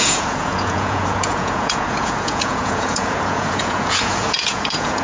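Irregular light metallic clicks and clinks of a hex-key tool being fitted to and worked on a bolt, over a steady faint hiss.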